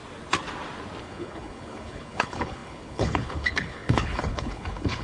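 Badminton rally: sharp racket strikes on the shuttlecock about a second apart, with players' shoes squeaking and thudding on the court, busier in the second half.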